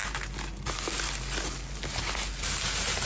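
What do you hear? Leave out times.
Plastic bubble wrap crinkling and rustling with frequent sharp crackles as it is slit with a utility knife and pulled open by hand.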